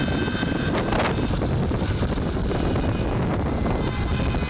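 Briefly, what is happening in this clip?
Steady road and wind noise of a car driving at speed, heard from inside the car.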